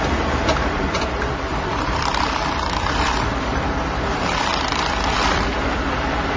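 Off-road vehicle running, a steady low rumble with a rushing noise over it.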